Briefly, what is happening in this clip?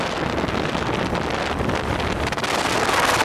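Cessna 172's piston engine running with a steady low hum.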